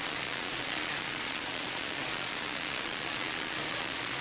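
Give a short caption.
Steady, even hiss of background noise with a faint low hum, unchanging throughout.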